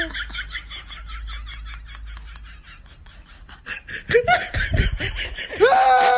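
A man laughing in quick, even bursts that fade away over the first few seconds. Near the end comes a short pitched vocal sound, then a loud, held, high-pitched vocal cry.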